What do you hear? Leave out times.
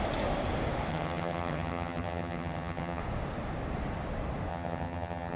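Jet engine noise of a Boeing 767-300ER airliner receding after passing overhead on landing.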